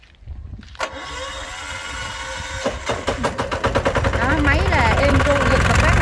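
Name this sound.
diesel engine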